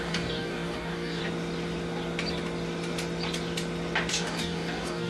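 A knife cutting and peeling a raw yam on a plastic cutting board: faint scattered cuts and taps, the clearest about four seconds in, over a steady hum.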